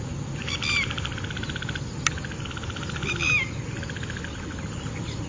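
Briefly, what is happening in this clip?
Wet-field ambience: a chorus of short trilled calls, repeated many times, over a steady high insect drone, with a few brief chirps.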